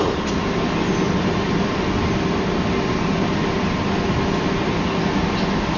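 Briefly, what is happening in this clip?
A steady low room rumble, with the faint scratching of a dry-erase marker writing on a whiteboard.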